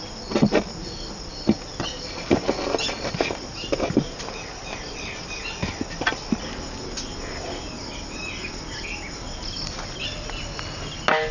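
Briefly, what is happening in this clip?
Insects chirping steadily in a high, pulsing drone, with scattered knocks and taps.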